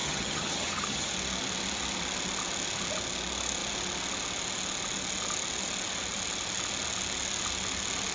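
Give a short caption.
Peake Micro miniature oscillating steam engine running fast and steadily, a continuous hum, over the steady hiss of the pencil torch flame heating its little boiler. A few faint ticks late on.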